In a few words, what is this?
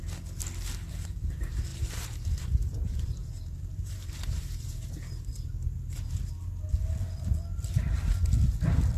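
plastic sack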